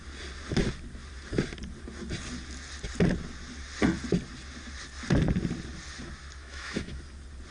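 Irregular soft knocks and taps, about eight of them with two louder ones in the middle, as fingers press and rub a glass screen protector on a phone lying on a wooden table, over a low steady hum.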